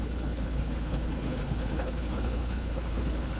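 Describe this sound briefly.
New race engine of a classic Mini running on its first start-up, idling steadily apart from an uneven stretch early on.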